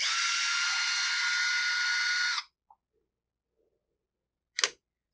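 Small cordless electric screwdriver running in two steady whining runs, backing out the two screws that hold a chainsaw's oil pump on. The first run lasts about two and a half seconds, the second starts near the end, and a short sharp click falls between them.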